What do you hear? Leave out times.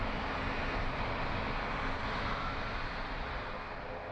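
The twin Pratt & Whitney Canada PW127G turboprop engines of a CASA C-295M run through the landing roll-out and taxi.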